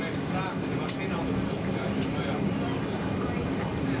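Steady cabin noise inside a Boeing 777-300ER airliner on the ground: a constant low hum of the engines and air conditioning, with faint voices over it.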